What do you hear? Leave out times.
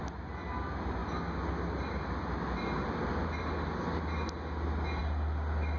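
Long Island Rail Road train approaching the station along the tracks: a steady low rumble that holds level, with no distinct horn or bell.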